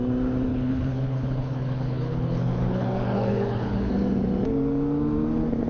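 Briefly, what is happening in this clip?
Onboard sound of a motorcycle engine under acceleration.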